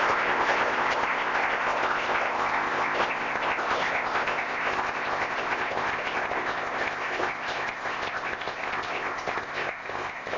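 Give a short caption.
A roomful of students applauding.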